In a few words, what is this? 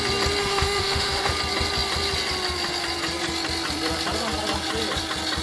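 diesel engine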